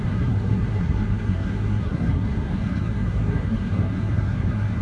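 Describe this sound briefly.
New Holland combine harvester running steadily while harvesting soybeans, heard from inside the cab: a loud, steady low drone of engine and threshing machinery.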